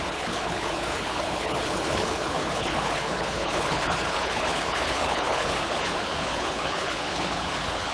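OO gauge model train running along the track, a steady rumbling whir from wheels and motor with a few faint clicks.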